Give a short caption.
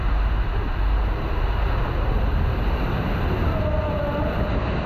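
Inflatable tube raft sliding fast down an enclosed water slide tube: a loud, steady rush of water with a deep rumble of the raft against the tube walls.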